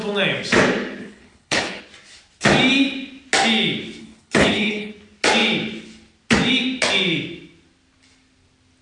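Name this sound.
hand drum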